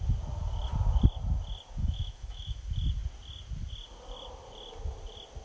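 An insect chirping in an even rhythm, about two short chirps a second. Underneath is an uneven low rumble with thumps, loudest in the first half.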